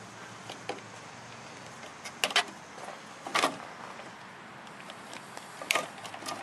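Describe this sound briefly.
Wire cutters snipping through the insulated wiring harness inside a plastic UPS case, heard as sharp irregular clicks and snaps along with plastic knocking as the case is handled.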